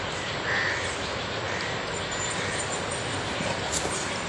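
Two short, harsh bird calls, one about half a second in and one near the end, over a steady background hiss.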